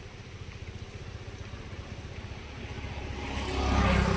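Motorbike engine approaching and passing close by, getting louder to a peak about four seconds in.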